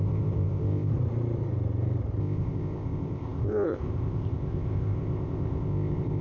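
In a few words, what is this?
motorcycle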